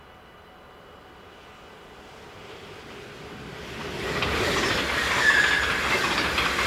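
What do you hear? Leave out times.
Yellow-and-blue NS double-deck passenger train passing a level crossing at speed.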